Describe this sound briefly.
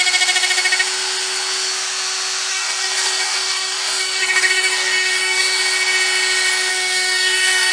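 Hercules quarter-inch electric die grinder, used as a tool post grinder on a lathe, running at a steady high whine while its wheel grinds the point of a center punch.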